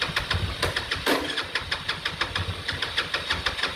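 Rebuilt Yamaha Cygnus-X scooter's single-cylinder engine turning over and firing unevenly in a fast chain of beats, with a louder pop about a second in, as it struggles to start; the owner can't tell what the problem is.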